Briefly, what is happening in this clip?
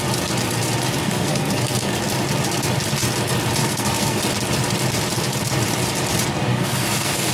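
Crinkling and rustling of a clear plastic bag and parchment paper as stacked pancakes are handled and packed, with a steady hum underneath.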